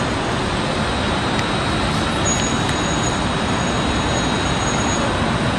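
Steady, even roar of road traffic with no single vehicle standing out.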